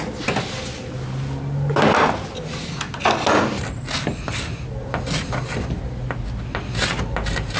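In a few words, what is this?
chalk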